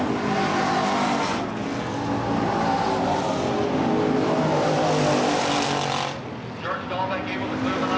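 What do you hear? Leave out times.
Pack of stock car engines running hard around an oval track, loud and continuous, their pitch rising and falling as the cars pass through the turns.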